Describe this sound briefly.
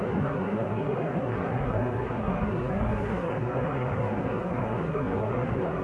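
A car driving at a steady cruising speed: continuous engine and road noise with a steady two-note drone that drifts slightly in pitch.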